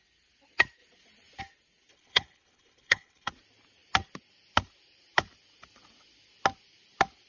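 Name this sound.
chopping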